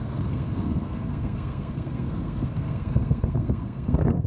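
Motorcycle engine running as the bike rides along, with steady wind rumble on the microphone.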